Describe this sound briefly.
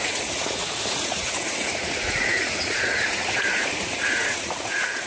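Irrigation water flowing and trickling steadily over a flooded field.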